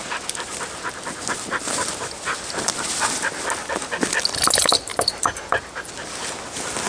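A dog panting close by, with rustling through undergrowth. About four and a half seconds in, three sharp knocks of knuckles on a fallen aspen log, testing the wood for rot; it sounds solid.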